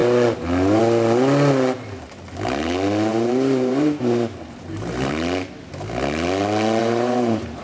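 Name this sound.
buggy engine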